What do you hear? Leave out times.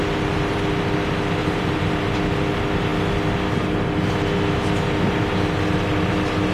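Terex T560 hydraulic truck crane's diesel engine running.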